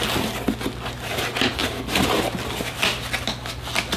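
Hands rummaging in a small cardboard shipping box, with packaging rustling and two sharper knocks about one and a half and three seconds in, over a steady low hum.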